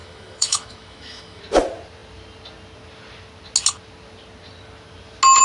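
Sharp clicks of a laptop touchpad being pressed, twice as a quick double click, with a soft thump of a hand on the palm rest between them. Near the end comes a brief bright ringing chime that starts suddenly and fades within about half a second.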